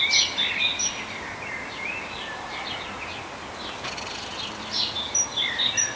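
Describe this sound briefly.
Songbirds chirping and singing outdoors: rapid, repeated short high chirps, with a few lower warbling phrases, over a steady background hiss.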